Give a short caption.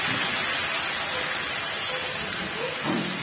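Green chili paste sizzling in hot cooking oil in a frying pan.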